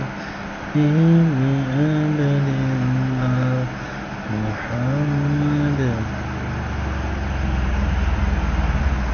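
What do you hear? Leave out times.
A person humming a slow tune in a low voice: three long, held phrases with short pauses between them.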